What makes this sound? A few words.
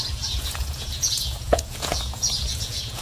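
bird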